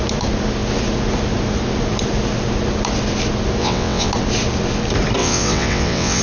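A handful of sharp computer mouse clicks, scattered and including two quick double-clicks, over a faint steady hum.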